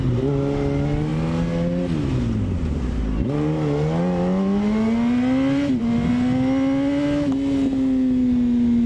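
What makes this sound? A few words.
motorcycle engine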